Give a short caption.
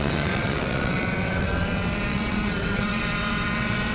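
Racing kart engine at full racing speed, heard from on board with wind rushing over the microphone.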